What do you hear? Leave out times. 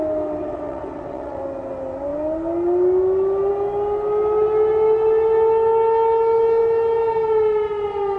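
Federal Signal 508 rotating outdoor warning siren sounding a wail for its test. The pitch winds up, holds.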